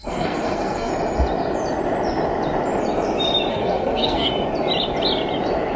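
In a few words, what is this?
frying oil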